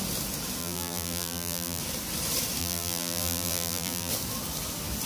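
Meat sizzling on a tabletop yakiniku grill, a steady hiss.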